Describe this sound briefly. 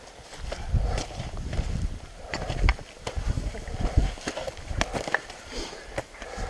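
Footsteps in riding boots scrambling over loose rock on a steep slope, with heavy breathing and irregular low thumps and knocks as a dirt bike is pushed uphill by hand.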